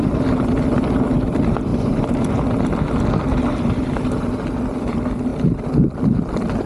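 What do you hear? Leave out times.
Steady rush of wind over an action camera's microphone, with the rolling hum of mountain bike tyres, as the bike is ridden along at speed. A few short knocks from bumps come late on.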